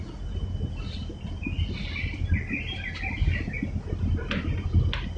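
Birds chirping and twittering, with a burst of quick notes about one and a half seconds in and two sharp falling whistles near the end, over a steady low rumble.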